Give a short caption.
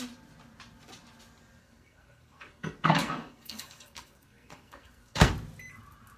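Over-the-range microwave oven being loaded and started: a dish clatters inside, the door shuts with a bang.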